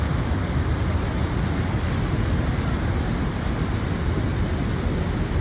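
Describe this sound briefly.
Steady rush of white water from the Rhine Falls and the churning river just below it.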